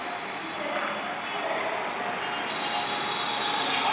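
Steady engine-like rushing noise, growing gradually louder, with a faint high whine coming in during the second half.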